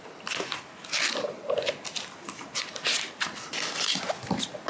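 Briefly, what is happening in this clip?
Paperback manga volumes being handled and pulled out of a cardboard box: paper rustling, pages riffling and light knocks of the books against each other and the box, in scattered short bursts.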